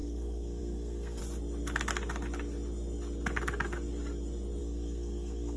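Light clicking taps of a plastic measuring spoon against a plastic measuring jug and a bag of ground cinnamon, in two short quick clusters a little over two seconds and about three and a half seconds in. A steady low hum underneath.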